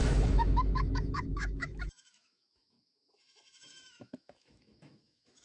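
A very loud goat bleat with a quavering pitch, lasting about two seconds and cutting off abruptly.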